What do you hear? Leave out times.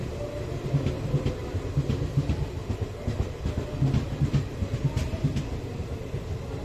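Passenger train running on rails: a steady low rumble with irregular clunks and clicks of the wheels and coaches.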